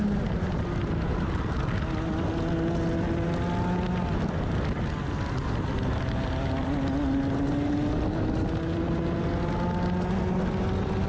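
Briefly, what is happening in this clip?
Onboard sound of a 125cc TaG two-stroke kart engine at racing speed.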